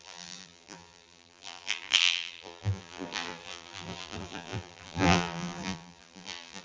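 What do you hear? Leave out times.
Irregular knocks and thunks of a plastic bucket lid being pressed shut and a small oak block being handled and set down on it, with stretches of scratching from a permanent marker writing on the wood.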